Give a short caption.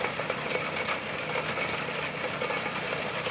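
Old tractor engine running steadily while it pulls a grain binder.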